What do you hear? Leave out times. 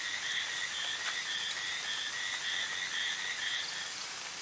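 A small calling animal's trill.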